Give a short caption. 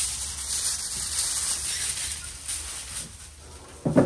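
Aluminium foil crinkling and crumpling as hands fold and press it into a tight wrap.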